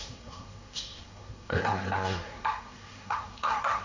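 Clinks and knocks of a glass cider bottle being opened with a bottle opener, then tilted to pour into a glass near the end. About two seconds in there is a short, low voice sound.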